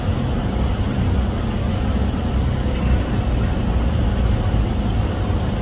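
Steady low rumble of a boat's engine running.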